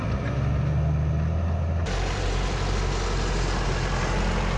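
Tractor diesel engines running steadily: first a Fendt Favorit 515C working a disc harrow, then, after a sudden change about two seconds in, an Ursus 1014 close by, deeper and with more hiss.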